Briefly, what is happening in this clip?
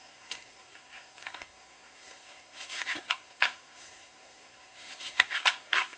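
Kitchen knife cutting a large onion on a plastic cutting board: irregular clusters of crisp cuts and knife taps on the board, with pauses between them.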